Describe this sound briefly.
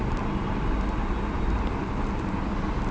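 Steady background noise with a low, even hum, and no distinct sound events.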